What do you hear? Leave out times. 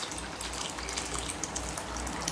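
Hot water pouring in a steady stream from a jug into a wok of pork in sauce, splashing and trickling into the liquid.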